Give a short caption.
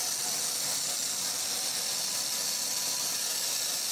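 Hand-held angle grinder grinding a steel trunnion shaft as the shaft turns in a lathe: a steady, high-pitched grinding hiss.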